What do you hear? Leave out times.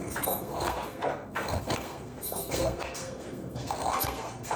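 Kitchen knife chopping red onion on a cutting board.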